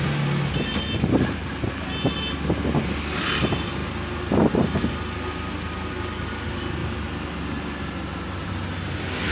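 Road traffic noise: a steady engine hum with passing vehicles and a few short, high beeps in the first few seconds. The sound cuts off suddenly near the end.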